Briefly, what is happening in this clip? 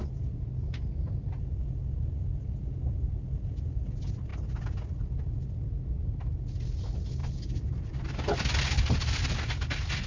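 Water spraying from a garden hose onto a sand floor bed.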